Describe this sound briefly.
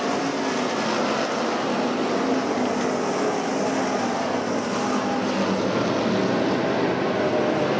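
Several dirt-track stock car engines running together at racing speed. They make one loud, continuous sound whose many pitches keep rising and falling as the cars accelerate and lift through the turns.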